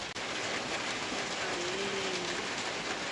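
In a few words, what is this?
rain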